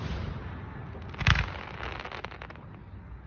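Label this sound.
fireworks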